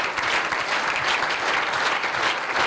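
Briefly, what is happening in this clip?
A hall full of delegates applauding loudly.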